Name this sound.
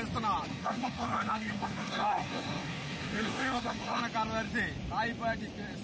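voice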